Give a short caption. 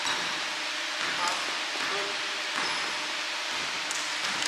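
Basketball bouncing on a hardwood gym floor during dribbling drills, with short knocks over a steady hiss.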